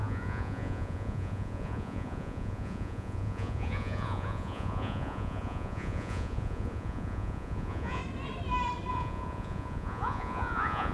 berlin, wildmeisterdamm: gropiushaus, innenhof - the city, the country & me: inner yard of gropiushaus
playing kids, worker loads logs on a truck
the city, the country & me: august 3, 2011